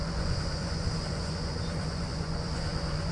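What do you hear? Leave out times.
Engine of a truck-mounted borewell drilling rig idling, a steady low hum with no change.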